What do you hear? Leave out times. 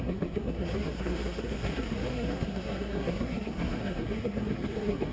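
Steam traction engine working under load pulling a gang plow, a steady, dense mechanical running noise.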